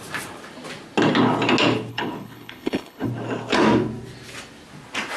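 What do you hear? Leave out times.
Scattered knocks and clicks of metal tooling being handled and set up on a lathe.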